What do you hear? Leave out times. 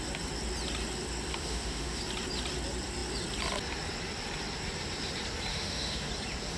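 Steady outdoor ambience of insects chirring in the grass over a low, even rumble.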